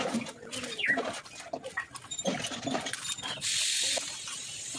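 Pieces of raw papaya dropped by hand into an iron kadai, knocking against the pan, with birds calling in the background and a brief hiss about four seconds in.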